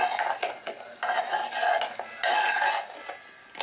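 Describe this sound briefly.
Kitchen knife scraping sliced jengkol off a wooden cutting board into a metal bowl: three bouts of scraping and clatter as the pieces drop in and the blade knocks against the bowl.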